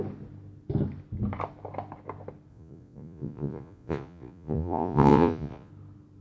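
Hard plastic storage case and small metal camping stove being handled on a wooden table: a scattered series of light clicks and knocks, with the loudest cluster about five seconds in.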